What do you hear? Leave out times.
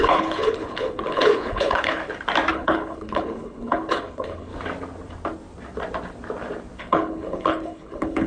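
A dog eating, with wet smacking and chewing noises in irregular bursts. A small plastic tub clatters and knocks on a glass tabletop as it is handled.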